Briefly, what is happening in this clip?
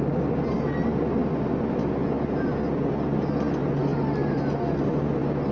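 Steady cabin noise of an Airbus A320-family jet airliner in flight at altitude, heard from a window seat by the wing: an even rush of engine and airflow noise with a steady low hum underneath.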